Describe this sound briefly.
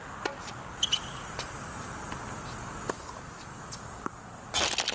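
Tennis ball struck by rackets and bouncing on an outdoor hard court during play: scattered sharp pops and knocks over a steady low rumble.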